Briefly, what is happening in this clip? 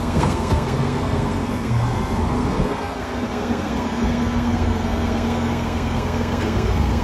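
Mack truck-mounted Schwing concrete pump running steadily as it pumps concrete, with a few sharp knocks along the way.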